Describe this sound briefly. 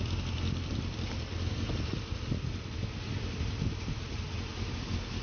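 Honda CBR400F's air-cooled inline-four running steadily through its stock exhaust, the engine giving little mechanical noise.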